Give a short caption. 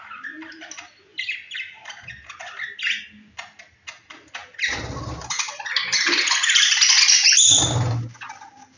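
A flock of budgerigars chirping and chattering.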